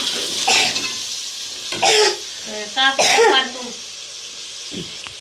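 Potato curry frying in an aluminium pot on a gas stove, hissing steadily as a steel ladle stirs it. Two short, louder vocal bursts, like coughs, break in around the middle.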